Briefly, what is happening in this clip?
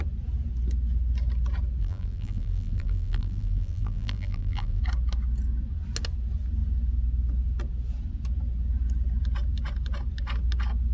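Scattered small, sharp metal clicks of a T4 precision screwdriver tip seating in and turning tiny screws in a MacBook Pro's case, over a steady low hum.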